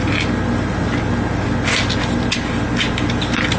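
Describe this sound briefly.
A cat pawing and scratching at a round plastic track toy with a felt pad and a toy mouse: irregular light clicks and scrapes.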